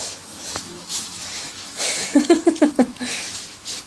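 A person laughing in a quick run of about five short bursts, starting about two and a half seconds in, after faint rustling of a hand being pawed and bitten by a cat.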